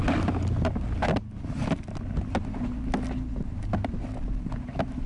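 BMW F700GS motorcycle's parallel-twin engine running at a steady pace while riding, with wind rushing and buffeting on the microphone.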